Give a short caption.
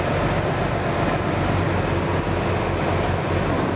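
Steady low drone of the charter boat's engine under wind noise on the microphone.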